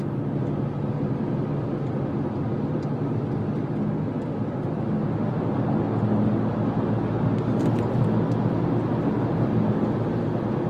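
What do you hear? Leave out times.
Interior noise of a clean-diesel Mitsubishi Delica D:5 on the move: a steady low hum of engine and road noise.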